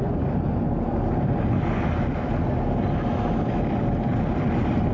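Tour boat's engine running with wind buffeting the microphone: a steady rumble and rush.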